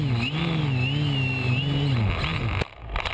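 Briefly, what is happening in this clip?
Quadcopter electric motors and propellers starting up.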